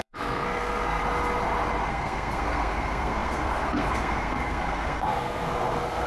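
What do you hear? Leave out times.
Steady running noise inside the passenger cabin of an E5 series Hayabusa shinkansen, travelling at a reduced speed of about 120–140 km/h under an earthquake speed restriction.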